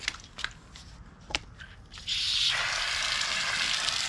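A few sharp clicks, then about two seconds in a hose starts spraying water onto the car's bumper with a steady hiss, wetting down the scouring powder spread on it.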